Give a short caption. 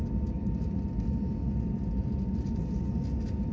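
Airbus A321neo's Pratt & Whitney geared turbofan engines heard from inside the cabin at climb power: a steady, loud low roar with a thin steady tone running above it.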